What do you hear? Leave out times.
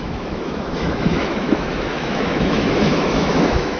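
Small waves washing up onto a sandy shore, with wind buffeting the microphone.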